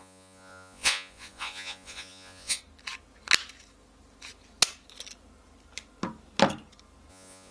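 Scissors cutting a hard plastic milk-bottle lid in half: a series of sharp, irregular snaps and cracks as the blades bite through the plastic, the loudest two near the end.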